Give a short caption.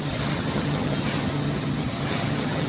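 A 1914 paddle steamer's paddle wheels churning and splashing through the water in a steady rush, with its steam engine running beneath and a faint regular beat.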